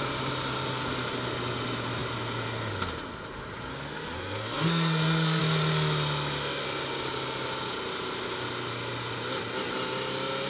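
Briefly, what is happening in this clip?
Yamaha FZ6R's 600 cc inline-four engine running at road speed, heard from a mic behind the fairing; its revs drop and climb again several times, with a steady rush of wind noise.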